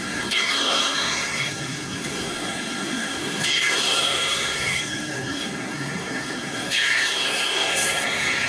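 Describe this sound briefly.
SawStop table saw with a dado head stack running while finger joints are cut through boards held upright in a jig.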